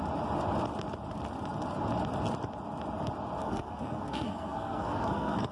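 Steady low rumble inside a stationary car's cabin.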